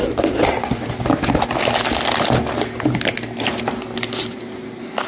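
Clear plastic parts bags crinkling and a cardboard parts box being handled, a dense run of rustles and small clicks that thins out after about three and a half seconds to a few isolated clicks.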